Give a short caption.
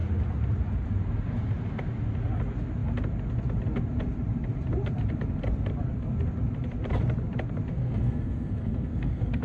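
City bus engine and tyre rumble heard from inside the moving bus, with a few sharp knocks or rattles along the way.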